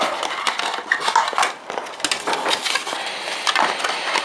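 Plastic headset packaging being handled: irregular clicks, taps and crinkles as the tray and clear box are turned and pressed.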